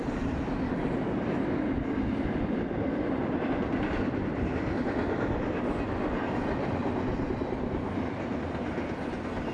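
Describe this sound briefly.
BNSF double-stack intermodal freight cars rolling past: a steady noise of steel wheels running on the rails.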